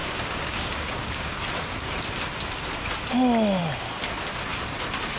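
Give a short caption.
Steady rain mixed with pea-sized hail falling on a wet driveway and parked vans, an even hiss scattered with sharp ticks of hailstones striking.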